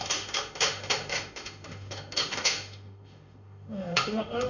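Metal fork tapping and scraping inside a small stainless steel grater held over a steel mixing bowl, working out grated lime zest: a quick run of sharp metallic clinks over the first two and a half seconds, then it stops. A voice is heard near the end.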